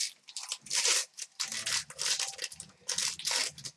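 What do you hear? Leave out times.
Foil trading-card pack wrapper being torn open and crinkled: one brief rustle.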